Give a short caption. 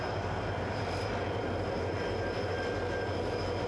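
Two diesel-electric freight locomotives, GWA ALF23 and ALF24, pass close by pulling a ballast train away from a crossing loop.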